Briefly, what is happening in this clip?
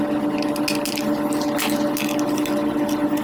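Scattered clicks and taps of a small plastic speaker casing and its parts being handled and pried apart with a tool, over a steady low hum.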